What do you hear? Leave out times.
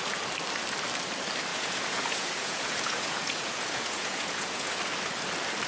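Steady rain falling on forest leaves: a dense, even hiss with many single drops ticking through it.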